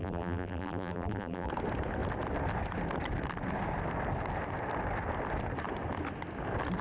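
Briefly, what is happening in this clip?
Typhoon wind buffeting the microphone in a steady, loud rush, with heavy rain and scattered sharp taps of raindrops striking the camera.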